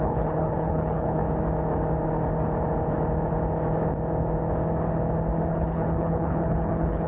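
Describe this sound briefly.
Sport motorcycle engine running at a steady cruise.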